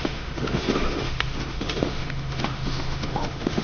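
Two grapplers moving on a foam mat: bare feet, knees and hands knock and shuffle irregularly on the mat surface. A steady low hum runs underneath.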